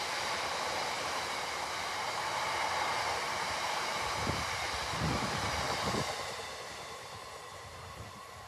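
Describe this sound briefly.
Freight train's open box wagons rolling past.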